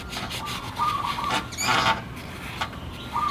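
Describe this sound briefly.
Birds calling.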